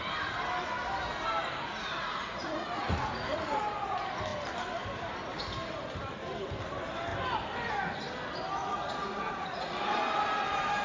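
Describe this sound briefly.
A basketball bouncing and thudding on a hardwood gym floor during live play, over a steady bed of spectator chatter and shouts, echoing in a large gym.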